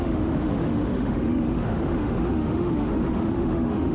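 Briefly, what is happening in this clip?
Racing hydroplane's engine running hard at speed, heard from the cockpit, its pitch wavering with the chop, over a steady rush of wind and water spray.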